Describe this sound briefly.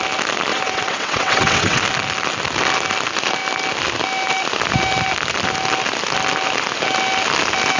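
Heavy rain pouring down, a dense steady hiss that starts suddenly at full strength, with a steady repeating beep running faintly under it.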